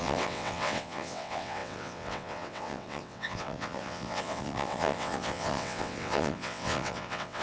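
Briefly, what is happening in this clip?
Sea spray and water splashing against the camera, mixed with many small clicks and knocks.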